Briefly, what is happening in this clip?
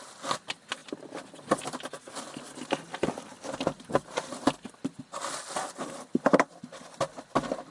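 Bedding rustling and flapping as a duvet cover is pulled off and a duvet is handled, with many small crackles in the fabric noise.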